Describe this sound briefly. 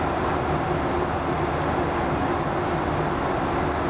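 Steady cabin drone of a Boeing 737-800 in cruise flight, a mix of CFM56 turbofan engine and airflow noise, with a faint low hum held underneath.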